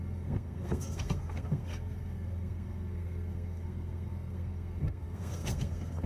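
Car engine running, heard from inside the cabin as a steady low hum, with a few faint clicks about a second in and near the end.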